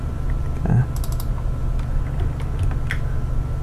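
Computer keyboard and mouse clicks: a quick run of about four taps just after a second in and a single click about three seconds in, with a soft low thump near the first run, over a steady low hum.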